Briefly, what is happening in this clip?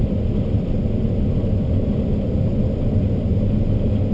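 Steady rush of air over an ASK-21 glider's canopy on aerotow, heard inside the cockpit, with a low, even drone from the tow plane's engine ahead.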